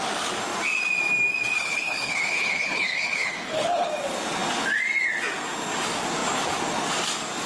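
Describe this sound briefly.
AEG canister vacuum cleaner running steadily on a wood floor.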